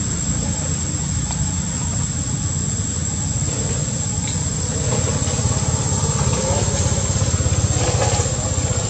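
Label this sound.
insects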